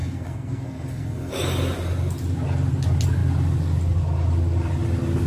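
A steady low hum that gets louder about two seconds in, with a brief rustle and a few light clicks.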